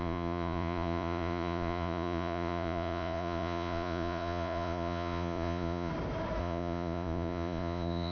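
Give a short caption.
BNSF double-stack container train rolling past: the cars rumble on the rails while the wheels squeal in several steady tones.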